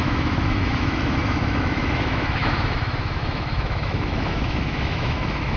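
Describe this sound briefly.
Motorcycle running at steady road speed, a constant low rumble of engine and road noise.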